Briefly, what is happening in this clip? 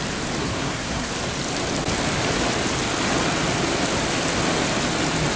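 Heavy rain pouring down onto flooded pavement and standing water, a steady hiss that changes level abruptly several times.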